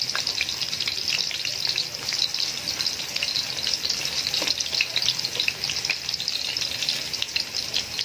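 Carrot pieces frying in hot oil in a metal wok: a steady crackling sizzle, with scattered light clicks as tongs touch the pan and turn the pieces.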